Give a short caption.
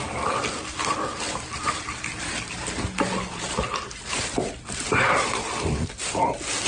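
A man eating a chicken wing: biting and chewing noises, with a few sharp clicks and knocks.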